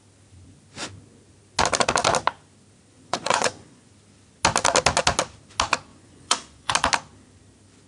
Sound effects > Objects / House appliances
Sharp, assertive mouse clicks with a punchy, aggressive attack. This is one of the several freebies from my Random Foley | Vol.5 | Peripherals | Freebie pack.